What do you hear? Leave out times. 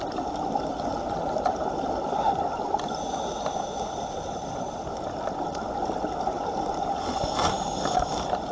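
Underwater sound on a scuba dive in a strong current.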